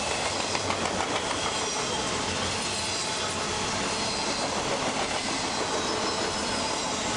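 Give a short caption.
Intermodal freight cars loaded with shipping containers rolling past close by: a steady rumble of steel wheels on rail with the clickety-clack of wheels over rail joints and thin, high-pitched wheel squeal.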